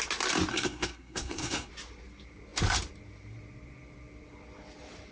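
Spice bottles and jars knocking and clicking against each other as someone rummages through a kitchen cabinet: a quick run of clatter in the first two seconds and one more knock near three seconds.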